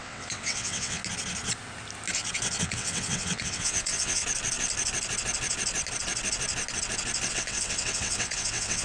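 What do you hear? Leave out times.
Steel chisel blade rubbed back and forth on a wet sharpening stone in rhythmic scraping strokes.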